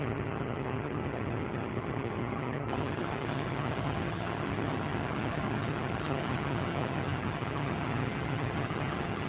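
Pencil strokes scratching faintly on sketchpad paper, over a steady room hum.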